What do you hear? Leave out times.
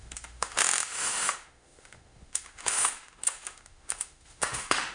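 Hand tools and small metal parts clicking and clinking in several short bursts.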